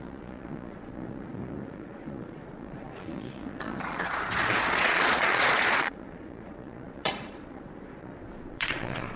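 Audience applause swelling for about two seconds and cutting off abruptly. Then a single sharp click of a cue tip striking the cue ball, and about a second and a half later several sharp clicks of snooker balls colliding.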